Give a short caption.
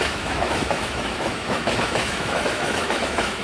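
Moving train heard from inside a carriage: a steady rumble of wheels on the track with a running clickety-clack of clicks over the rail joints.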